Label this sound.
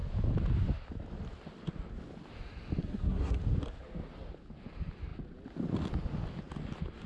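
wind noise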